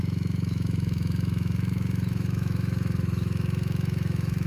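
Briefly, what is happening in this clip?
Taotao Pony50's 50cc four-stroke scooter engine (139QMB, GY6-type) running steadily and loud, growing slightly louder as it goes.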